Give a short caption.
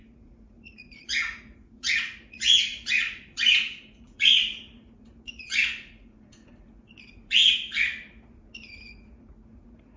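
Cockatiel calling in repeated short, sharp chirps, some in quick pairs.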